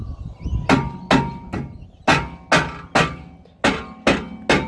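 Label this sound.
mallet on brake rotor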